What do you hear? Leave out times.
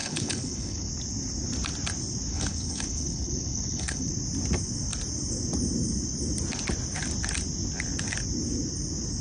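Steady high-pitched insect chorus.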